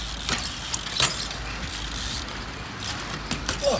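BMX bike tyres rolling on a concrete skatepark bowl, a faint low steady rumble with a couple of light clicks.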